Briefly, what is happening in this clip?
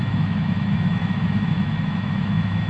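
AH-64 Apache helicopter's twin turboshaft engines running on the ground.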